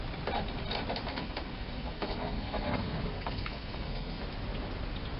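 Hedgehog crunching food at a feeding station: irregular small clicks and crackles, bunched about half a second in and again a little later, over a steady hiss.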